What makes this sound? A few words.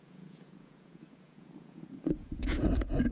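cat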